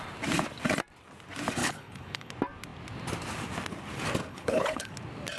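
A metal canteen being pulled out of a canvas pack pocket: scraping and rustling of the canvas with irregular knocks and clicks from the bottle.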